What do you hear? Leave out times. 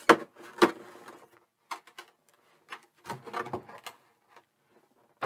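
Clear plastic blister-pack packaging being handled and pulled apart.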